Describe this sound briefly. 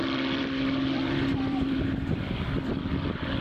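Dornier Do 28's twin piston engines and propellers droning as the plane flies past.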